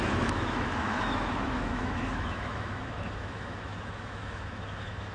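Steady riding noise of a motorcycle on the move: engine and wind rumble with no distinct events, easing gradually in level.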